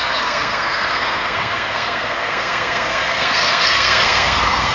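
Road traffic noise with a vehicle approaching, its rumble growing louder from about four seconds in, while birds chirp briefly near the start and again in the middle.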